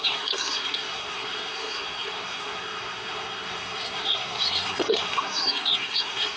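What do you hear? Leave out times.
Small birds chirping in scattered bursts of short, high calls over a steady hiss of light rain on the water.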